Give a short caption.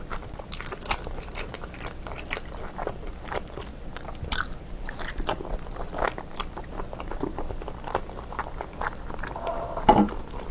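Close-miked chewing and biting of chewy, spicy braised beef trotter as it is gnawed off the bone by hand. Many small mouth clicks run throughout.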